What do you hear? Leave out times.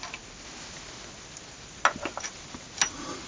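A few light metallic clinks and taps as machined brass and aluminium parts are handled and set down on a steel machine table.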